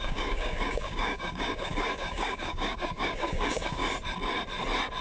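A hand stone rocked back and forth over a flat stone slab, grinding toasted cañihua grain into flour: a continuous dry, gritty rasping of stone on stone in quick, uneven strokes.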